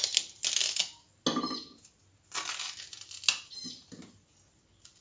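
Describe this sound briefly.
Ripe plantain being peeled by hand: the skin tearing away from the flesh in a series of short strips, with pauses between.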